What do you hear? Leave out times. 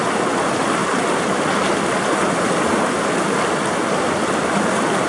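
River rapids: a steady, even rush of water tumbling over and around rocks.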